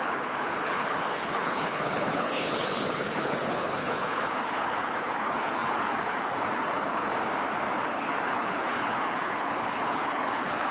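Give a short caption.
Steady noise of heavy road traffic mixed with trams running along their track.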